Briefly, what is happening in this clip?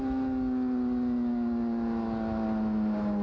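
Yamaha R6's 600 cc inline-four through an Akrapovic shorty end can, held at high revs.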